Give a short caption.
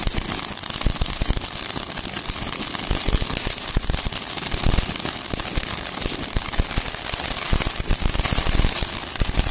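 Ground fountain firework (an anar, or flowerpot) spraying sparks: a dense, continuous crackling hiss.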